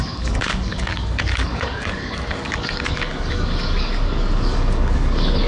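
Cat crunching dry kibble close to the microphone: a run of sharp crunches in the first half, then a steady low background hum that grows louder.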